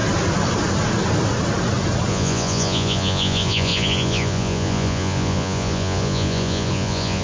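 Common chaffinch (Fringilla coelebs) singing one phrase about two seconds in: a quick series of notes stepping down in pitch and ending in a short downward flourish, followed a few seconds later by a fainter short run of notes. A steady hiss runs underneath.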